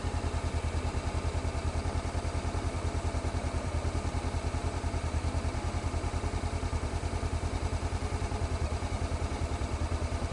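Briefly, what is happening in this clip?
Honda motorcycle engine idling steadily, an even low pulsing that holds unchanged throughout.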